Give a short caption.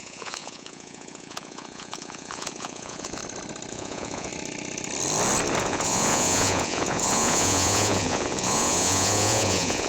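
Weedeater Featherlite 15cc two-stroke engine, converted for a model airplane with a propeller and a gutted muffler with a welded pipe, idling.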